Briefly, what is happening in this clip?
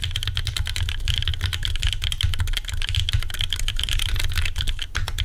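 Fast, steady typing on a 60% mechanical keyboard built with lubed NovelKeys Cream linear switches on a zebrawood plate in a Mekanisk Fjell case, with GMK keycaps.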